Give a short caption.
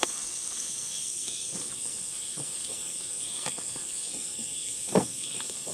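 Steady high insect chirring.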